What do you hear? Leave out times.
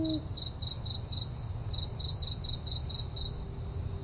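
Night ambience of crickets chirping in a steady pulsing rhythm over a low rumble.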